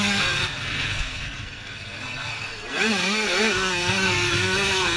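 Two-stroke supermini motocross bike's engine at race speed: it is revving hard, eases off about a second in, then picks up sharply around three seconds in and runs on at high revs with a wavering pitch.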